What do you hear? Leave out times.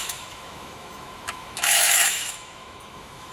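Workshop tool noise.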